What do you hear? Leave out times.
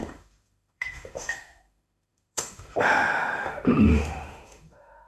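Slurping and gulping the last of the noodle soup broth from a tipped bowl.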